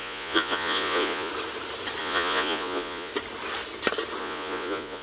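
Chicken sizzling as it fries in oil in a cooking pot while salt is mixed in, with a few sharp knocks of a spoon against the pot.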